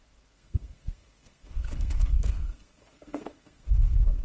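Handling noise of fitting a nut onto a model's landing-gear mount bolt with pliers: a few small clicks, and twice a low rubbing rumble, about two seconds in and again near the end.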